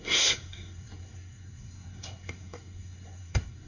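A short puff of breath near the start, then quiet room tone with a few faint clicks and one sharper click about three and a half seconds in.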